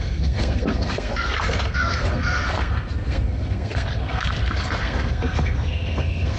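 Dry dead reed stems crackling and snapping as a net on a pole is worked through them at the pond's edge, with a few harsh caw-like calls about one to two seconds in.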